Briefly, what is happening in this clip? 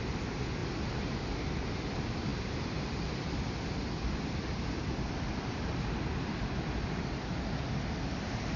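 Steady rush of Victoria Falls, the Zambezi River's waterfall, pouring into its gorge with spray, an even noise with no break.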